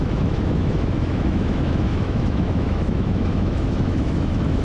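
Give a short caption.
Motorboat engine running steadily under way, with wind buffeting the microphone.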